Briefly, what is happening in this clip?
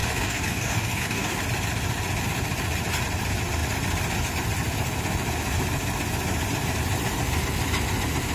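Combine harvester's engine and threshing machinery running steadily under load while cutting crop.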